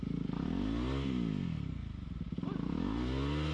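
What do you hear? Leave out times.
Adventure motorcycle engine revved over and over as it is worked out of deep mud.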